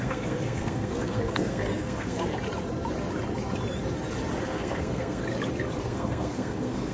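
Whirlpool jets of a pedicure foot-spa tub churning the water, a steady low running noise.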